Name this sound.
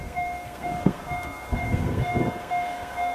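crossing bell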